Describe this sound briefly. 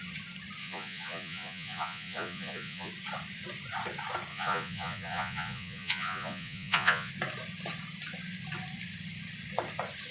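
Thick onion-tomato masala sizzling with a steady hiss in a nonstick kadai.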